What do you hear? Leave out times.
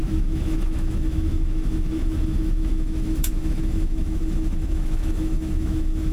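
Airliner cabin noise while taxiing.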